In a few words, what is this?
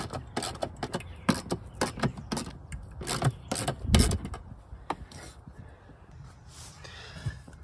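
hand tool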